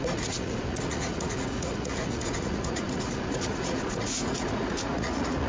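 Pen scratching on paper as words are handwritten: a run of short, irregular strokes, with one louder stroke a little past the middle.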